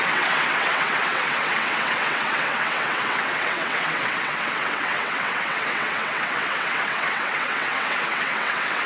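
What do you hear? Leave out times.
Audience applauding steadily, slowly fading.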